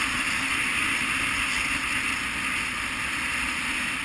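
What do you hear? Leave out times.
KTM 990 Adventure's V-twin engine running at a steady cruise, mixed with steady wind noise.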